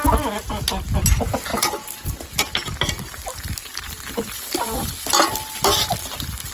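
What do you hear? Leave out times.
Hens clucking close by while a metal spatula and spoon scrape and knock against a metal cooking pot as rice is stirred and scooped, with several sharp clinks.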